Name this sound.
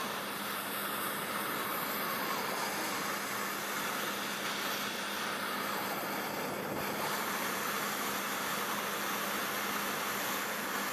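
gas torch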